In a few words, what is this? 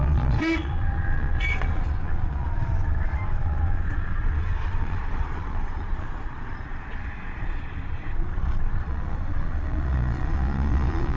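vehicle horn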